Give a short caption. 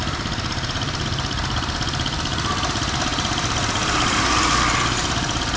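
Road traffic on a wet street: a steady rumble of engines.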